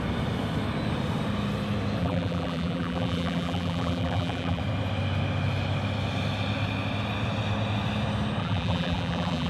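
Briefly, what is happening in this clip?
John Deere 9330 articulated four-wheel-drive tractor's six-cylinder diesel running under load as it pulls a seven-shank subsoiler through the ground.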